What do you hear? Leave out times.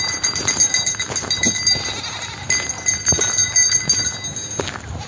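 Goats bleating.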